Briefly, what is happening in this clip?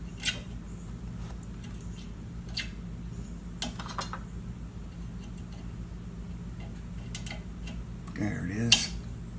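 Small metallic clicks and clinks as a metal pick works the wire C-clips off the transmission cooler line fittings of a Chevy Tahoe's trans cooler.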